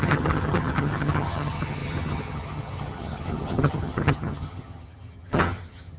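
Footsteps on pavement with wind rumbling on the microphone, and a sharp knock near the end.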